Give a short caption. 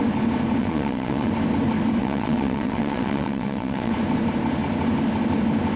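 Cummins ISL9 straight-six diesel of a NABI 40-SFW transit bus, heard from on board, running steadily with a low drone.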